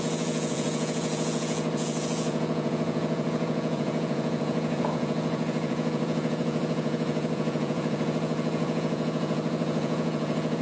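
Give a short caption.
Steady hum of a motor running at constant speed, with the air hiss of a gravity-feed paint spray gun laying paint on a car body.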